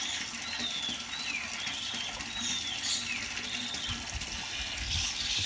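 Many birds chirping and calling over one another in short, falling calls, over a steady rushing background noise, with a few soft low thumps about three and a half to four and a half seconds in.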